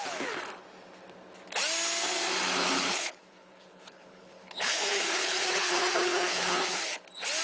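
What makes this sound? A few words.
drill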